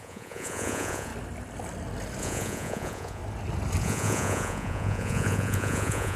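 Small sea waves washing against a rocky shore, with wind rumbling on the microphone; the wash swells and eases every second or two.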